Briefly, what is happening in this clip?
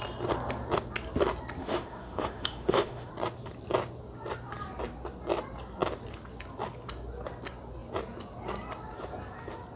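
Close-up eating sounds of a person chewing mouthfuls of rice and curry eaten by hand: wet mouth clicks and smacks throughout.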